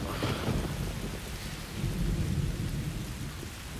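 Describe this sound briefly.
Heavy rain falling steadily, with low thunder rumbling underneath in slow swells.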